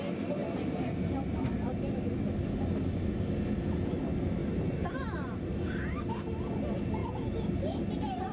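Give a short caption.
Many passengers' voices chattering and exclaiming over one another inside a tourist submarine's cabin, over a steady low hum of the sub's machinery.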